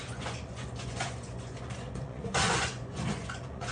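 Kitchen items being shifted on a counter to clear space, with small clicks and a short, louder clatter about two and a half seconds in, over a steady low hum.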